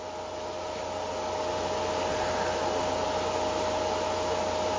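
Steady whir of a motor-driven fan moving air, with a constant hum running through it. It grows louder over the first two seconds, then holds steady.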